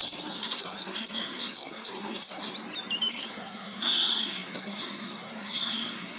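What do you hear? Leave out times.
Dunnock singing.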